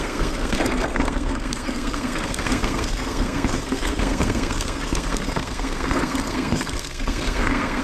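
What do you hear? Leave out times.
Mountain bike riding down a dirt and stone trail: tyres rolling over the ground and the bike rattling and knocking over bumps and rocks.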